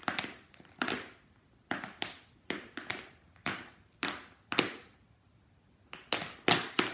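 Metal spikes of Nike baseball cleats clacking on a bare concrete floor as the wearer steps and stomps. It is a run of sharp, uneven clacks, a pause of about a second past the halfway point, then a quicker flurry near the end.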